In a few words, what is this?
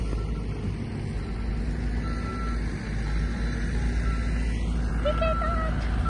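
wheel loader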